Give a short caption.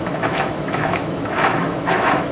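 Outer rose of a BEST knob lockset being unscrewed by hand from its threaded hub: a scatter of light, irregular clicks and scrapes.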